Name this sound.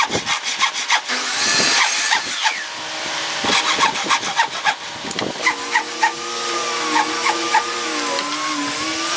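saw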